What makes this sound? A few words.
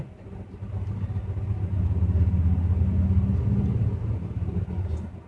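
motor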